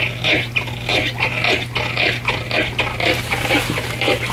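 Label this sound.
dog chewing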